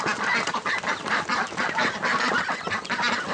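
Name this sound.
duck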